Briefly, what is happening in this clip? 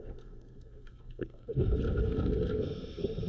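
Scuba diver breathing through a regulator underwater.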